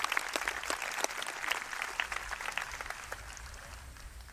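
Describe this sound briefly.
Audience applauding, many hands clapping.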